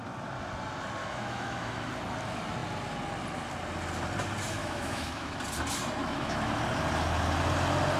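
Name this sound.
fire engine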